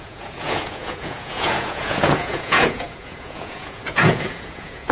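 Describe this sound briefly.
Handling noises: scattered knocks and clicks.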